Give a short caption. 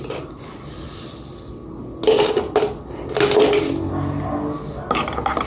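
A spoon stirring chocolate powder into milk, clinking rapidly against the side of a plastic cup.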